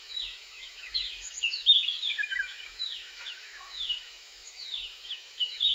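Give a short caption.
Several songbirds chirping and singing, with quick trills of evenly spaced notes now and then.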